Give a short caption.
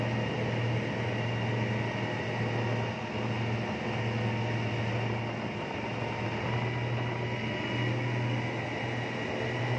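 Outboard motor of a speedboat running steadily at speed, a constant low drone, with the rush of water from the churning wake.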